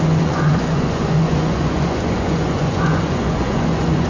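Mussels in green chilli sauce sizzling steadily in a wok over the heat, under a steady low hum.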